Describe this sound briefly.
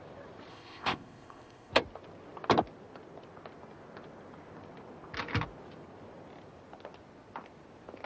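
Car doors opening and slamming shut: a few sharp knocks and clicks.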